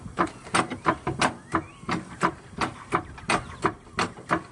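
Hydraulic floor jack being pumped by its handle, a regular clack about three times a second as it lifts the car until the wheel is off the ground.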